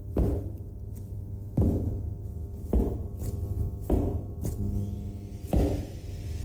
Sound effects > Natural elements and explosions
Walking on stone - KOA
walking, footsteps, stone